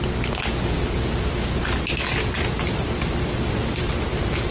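A few faint, brief crinkles and ticks from a small clear plastic bag of diamond-painting beads being handled by fingers, over near silence.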